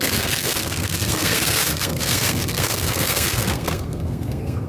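Plastic wrapping crinkling and rustling in irregular bursts while a motorcycle side mirror is handled, fading out about four seconds in.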